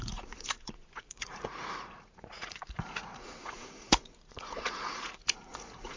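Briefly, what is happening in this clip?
A person chewing and eating by hand, close to the microphone: irregular wet mouth clicks, smacks and crunches.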